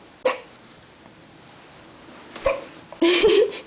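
A person hiccuping: two short, sharp hiccups about two seconds apart, then a longer breathy vocal sound near the end.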